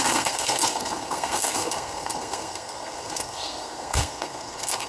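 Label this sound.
chopping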